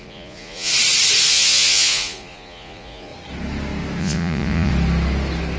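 A loud, steady high-pitched hiss lasting about a second and a half. Then, from a little past halfway, the low running drone of a motor vehicle engine.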